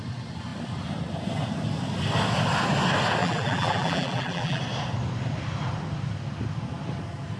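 Boeing 737 jet airliner taking off at full thrust. The engine roar swells to a peak about two and a half seconds in, then eases off as the aircraft climbs away.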